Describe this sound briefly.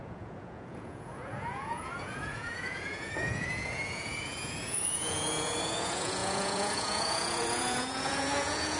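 Electric 450-size RC helicopter (Titan T-Rex 450) spooling up.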